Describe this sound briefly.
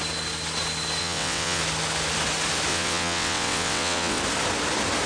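Machine-harvested grapes, wet with juice, pour in a steady rush from a tipping trailer into a stainless-steel receiving hopper.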